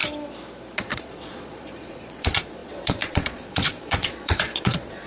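Typing on a keyboard: irregular key clicks in short quick runs with brief pauses between them.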